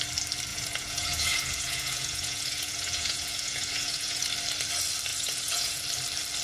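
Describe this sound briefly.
Marinated chicken pieces sizzling as they fry in hot oil in a wok.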